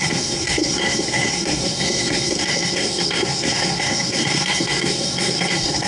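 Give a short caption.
Model live-steam plant running under steam: the engines' valve gear and linkages tick rapidly and steadily over a continuous hiss of steam.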